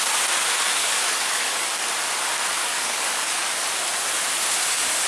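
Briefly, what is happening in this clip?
Heavy rain pouring down in a steady, loud hiss, with buses and other traffic swishing through standing water on the road; the tyre spray swells and fades a few times as vehicles pass.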